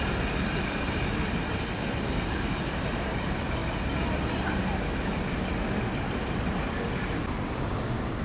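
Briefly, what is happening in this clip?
Steady street traffic noise.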